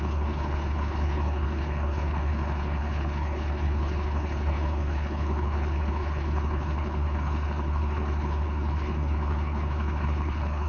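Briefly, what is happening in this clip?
Engine of an overhead-line maintenance rail vehicle idling steadily, a low even hum.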